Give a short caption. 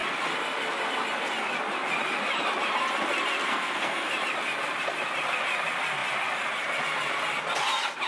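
Peg Perego John Deere Ground Force 12-volt ride-on toy tractor driving across a concrete floor towing its trailer: a steady rattling rumble from its electric drive and hard plastic wheels, getting steadily louder.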